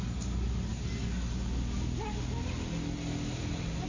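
A motor vehicle engine running steadily nearby, a low, even hum, with faint voices in the background partway through.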